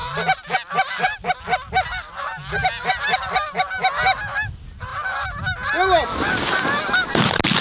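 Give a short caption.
A flock of Canada geese honking in flight, a rapid run of overlapping honks.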